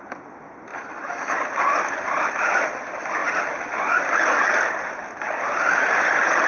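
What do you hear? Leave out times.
Electric motor and gears of a radio-controlled MAN TGA truck on a Tamiya chassis whining up and down with the throttle, as the wheels rattle over wooden deck tiles.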